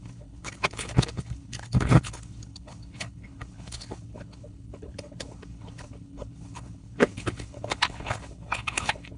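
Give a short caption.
Small handling noises of a battery pack and test probes on a workbench mat: scattered light clicks, taps and scrapes.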